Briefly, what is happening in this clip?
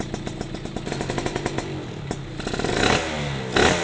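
Suzuki Satria two-stroke underbone engine, fitted with an ABRT20 under-slung expansion exhaust and CMS silencer, idling with a couple of small revs.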